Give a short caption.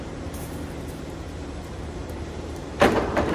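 Rear swing doors of a Wabash dry van trailer being swung shut and latched.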